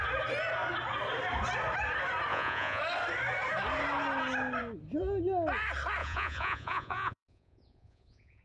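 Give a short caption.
Loud laughter and voices.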